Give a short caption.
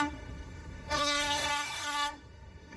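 A tractor's horn honking at one steady pitch.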